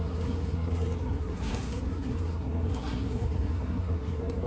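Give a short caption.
Alexander Dennis Enviro400 double-decker bus's diesel engine and drivetrain, heard from inside the passenger saloon while the bus is moving. There is a steady low drone with a constant hum-whine over it and a few brief rattles.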